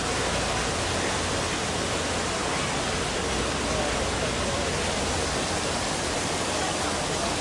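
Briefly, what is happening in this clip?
Water rushing steadily at a canal lock: an unbroken, even hiss that neither rises nor falls.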